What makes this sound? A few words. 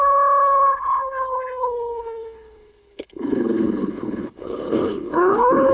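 howl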